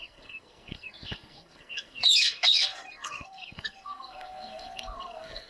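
Indian ringneck parakeet giving two loud, shrill calls about half a second apart, a little over one and a half seconds in, over faint chatter of other birds.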